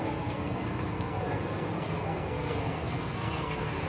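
Street noise of a procession crowd: many people talking indistinctly over a steady low engine hum.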